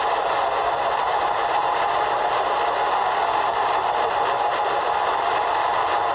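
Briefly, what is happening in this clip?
AM radio tuned to 1340 kHz putting out steady static noise, with a thin steady tone running through the hiss.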